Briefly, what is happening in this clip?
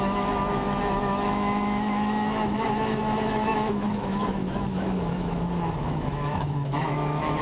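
Renault Twingo R2 Evo rally car's 1.6-litre four-cylinder engine at high revs, its pitch climbing through the gears and dropping on the lift and downshifts, again and again.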